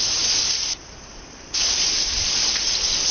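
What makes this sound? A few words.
rain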